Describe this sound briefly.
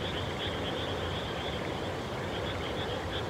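A dense chorus of many frogs calling from a flooded rice paddy.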